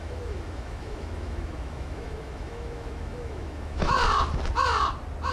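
A crow cawing three times, short harsh calls about two-thirds of a second apart in the second half, over a faint low rumble with soft, faint tones before them.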